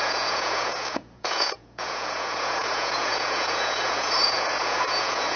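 Ghost box (spirit box) radio scanning through stations: a steady hiss of static that cuts out twice for a moment, about a second and a half and one and a half seconds in.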